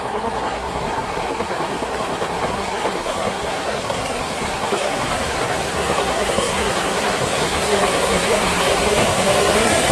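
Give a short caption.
Narrow-gauge steam train approaching and passing at a level crossing.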